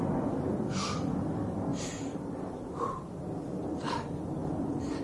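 A man breathing hard and rhythmically from exertion during bodyweight squats, blowing out sharply through pursed lips about once a second, in time with his reps.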